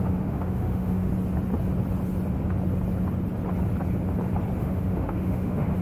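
Motorboat engine running steadily at cruising speed, a constant low hum, with wind buffeting the microphone and the rush of water along the hull.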